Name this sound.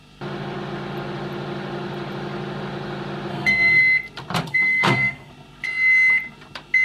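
microwave oven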